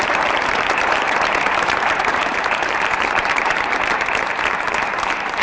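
An audience applauding: many hands clapping in a steady, dense patter that eases off slightly near the end.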